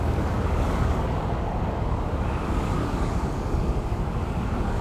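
Steady road traffic noise with a deep low rumble underneath. No single vehicle or horn stands out.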